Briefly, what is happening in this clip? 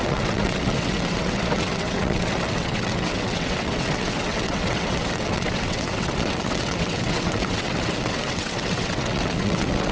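Heavy rain drumming steadily on a vehicle's roof and windshield.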